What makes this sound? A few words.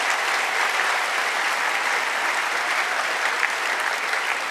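crowd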